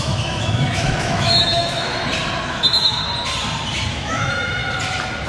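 Indoor game in a gym: sneakers squeak on the court twice and a ball bounces, over spectators' chatter echoing in the hall.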